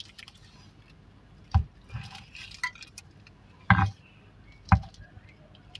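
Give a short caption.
Knife cutting a soft rice cake (lontong) on a wooden cutting board: a series of irregular knocks and clicks as the blade meets the board, with light scrapes and taps as pieces are lifted onto a plastic plate.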